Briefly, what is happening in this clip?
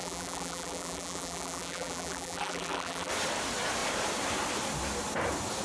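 Mushrooms and onion slices sizzling on a hot tabletop griddle plate: a steady hiss with a few short crackles.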